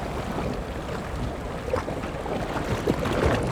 Shimen, New Taipei City - The sound of the waves
桃園縣 (Taoyuan County), 中華民國, 25 June 2012, 15:33